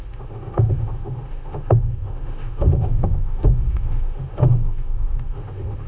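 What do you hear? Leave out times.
Outrigger canoe under way with its crew paddling: a steady low rumble of water and wind along the hull.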